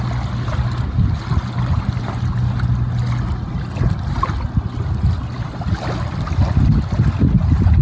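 River water lapping and washing at a sandy edge of the river, with a low rumble that grows louder near the end.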